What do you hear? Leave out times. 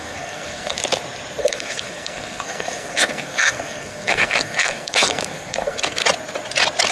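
Metal end hook of a tape measure scraped down a ferrocerium fire-starter rod: a string of short, quick scrapes at an uneven pace.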